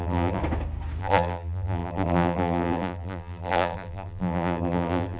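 Plastic toy capsules clattering and knocking as they are loaded by hand into the clear globe of a 50-cent capsule vending machine, with a couple of sharper knocks about one and three and a half seconds in.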